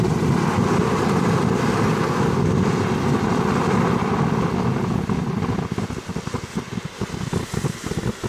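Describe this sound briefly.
Ground fountain firework (Röder/Lesli 'Mythos' fountain) burning with a steady rushing hiss as it sprays sparks.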